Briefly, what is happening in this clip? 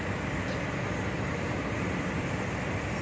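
Steady low hum of an idling diesel truck engine under general vehicle noise.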